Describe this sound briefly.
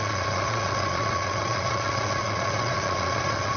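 Vertical milling machine running a fine-pitch roughing end mill through metal, a steady machining drone with a low hum.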